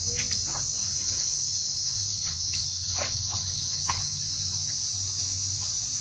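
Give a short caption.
Steady high-pitched drone of insects.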